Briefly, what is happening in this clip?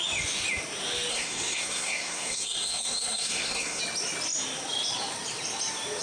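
Small birds chirping and twittering in a busy chorus of short high calls.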